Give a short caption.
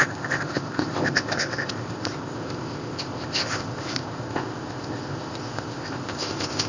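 Green iguana biting and chewing leafy greens: faint crisp crunches and tearing clicks in short clusters.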